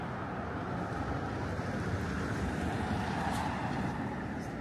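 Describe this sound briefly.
Road traffic on a town street.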